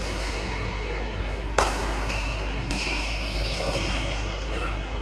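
Badminton rally: a few sharp racket hits on the shuttlecock, the loudest about two seconds in, with brief high squeaks of court shoes in between.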